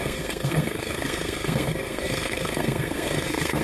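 Dragon boat crew paddling in time, with a thud about once a second as the strokes land, over a steady rumble of wind and water.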